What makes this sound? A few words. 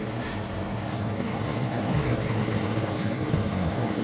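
ocean waves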